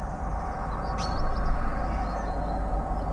Pod Lipą, Borsuki, Poland - (835c AB) birds and approaching engine
Recording of birds, some approaching engine (not sure was it a car or maybe a plane), and an unknown machine pitch.
Recorded in AB stereo (17cm wide) with Sennheiser MKH8020 on Sound Devices MixPre6-II